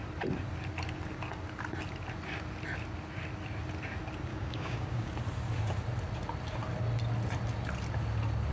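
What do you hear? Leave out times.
An old beagle chewing chunks of raw cucumber and green pepper: scattered crunches and clicks of its teeth.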